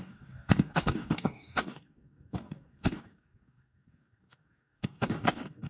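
Rifle shots on an outdoor firing range, about a dozen sharp cracks at an uneven pace with a short lull in the middle. One shot about a second in is followed by a high ringing tone.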